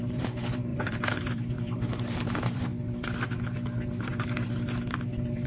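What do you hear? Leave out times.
Graham crackers being set down in a thin plastic tub and broken to fit: a scatter of light taps, clicks and rustles over a steady low hum.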